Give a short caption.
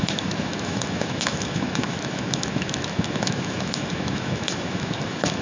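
Campfire burning quietly with sporadic sharp crackles and pops of the wood, a few louder than the rest.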